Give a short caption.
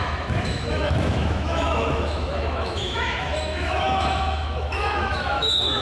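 Indoor youth basketball game in a gym: the ball bouncing on the hardwood and knocking among players, with indistinct shouting from players and spectators over a steady low hum.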